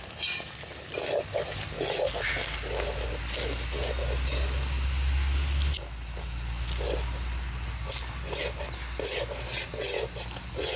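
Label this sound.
ladle stirring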